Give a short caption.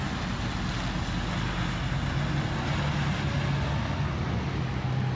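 Traffic on a rain-soaked street.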